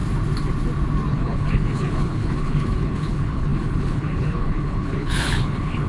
Huangpu District, Shanghai - Line 8 (Shanghai Metro)
from Laoxime Station to South Xizang Road Station, Binaural recording, Zoom H6+ Soundman OKM II
Shanghai, China, 30 November 2013